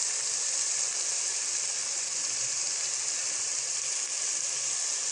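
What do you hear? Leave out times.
Keema masala with freshly added capsicum strips sizzling steadily in a pot, with a wooden spatula stirring through it now and then.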